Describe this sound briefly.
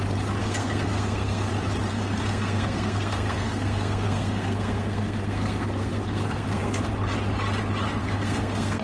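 Wire whisk beating egg yolks and sugar in a stainless steel bowl while hot milk is poured in to temper the custard, with light scattered clicks of the whisk against the metal. Under it runs a steady low machine hum, the loudest thing heard.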